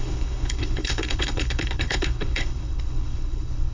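A watercolour brush mixing paint in the plastic mixing tray of a Rosa Gallery paint tin: a quick run of light clicks and taps that stops about two and a half seconds in.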